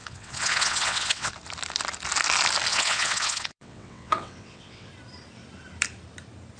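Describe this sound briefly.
Slime being handled in three short clips. First, fluffy green slime is squeezed by hand with a dense crackle.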